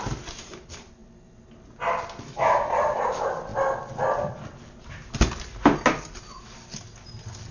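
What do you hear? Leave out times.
Crumpled kraft-paper strips and a cardboard box being handled, with sharp crackles and taps throughout.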